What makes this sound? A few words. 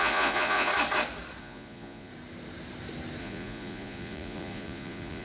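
engine starter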